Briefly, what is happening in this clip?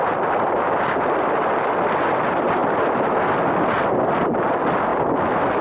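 Strong mountain wind buffeting the microphone.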